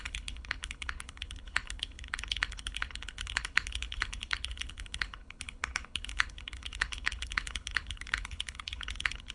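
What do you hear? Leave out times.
Fast, continuous typing on a custom 60% mechanical keyboard with lubed and filmed Gateron Ink Black V2 linear switches, a full POM plate and GMK white-on-black keycaps. It is a dense run of key clacks with a few brief pauses.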